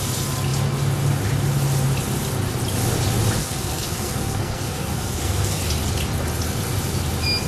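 Ozonated water running steadily from a water generator's tap as a piece of fish is rinsed under it, with a low hum beneath; the flow stops near the end.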